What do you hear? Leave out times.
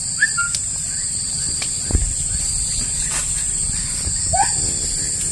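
Steady high-pitched insect drone.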